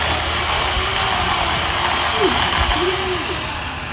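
Chainsaw cutting into a tree trunk, a steady hissing buzz that grows quieter about three and a half seconds in.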